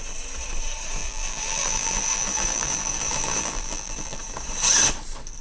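A micro RC rock crawler's Furitek Micro Komodo brushless motor and drivetrain whirring with a steady high whine as it crawls, its tyres scraping over the rocks. A brief louder scrape comes near the end.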